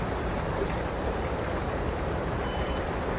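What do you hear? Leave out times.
Steady rush of flowing river water, with the low rumble of a Canadian Pacific GE ES44AC diesel locomotive working slowly across a steel trestle bridge underneath it.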